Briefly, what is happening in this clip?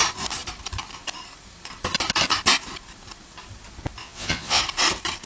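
A blunt kitchen knife slicing an onion on a flat ceramic plate.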